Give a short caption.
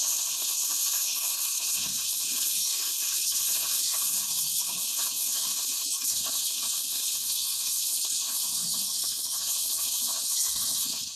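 HighTex ASM911 programmable pattern sewing machine running a stitching cycle on heavy ratchet-strap webbing.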